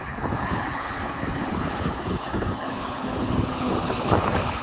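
Wind buffeting the microphone over the distant running of a Scania S770 truck's V8 diesel engine as the truck approaches.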